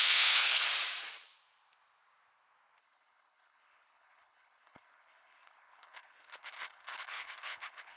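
24 mm Aerotech F32 composite rocket motor igniting and burning as the model X-15 rocket glider lifts off: a loud rushing noise that starts at once, fades and cuts off at burnout about a second in.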